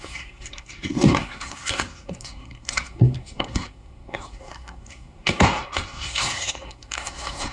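White paper being handled and bent, rustling and crinkling, with a few sharp clicks and knocks from the glue stick and paper being set down. The loudest knock comes about a second in.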